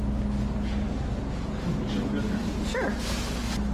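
Steady low hum in a café dining room, with a single short high whine that falls in pitch about three seconds in.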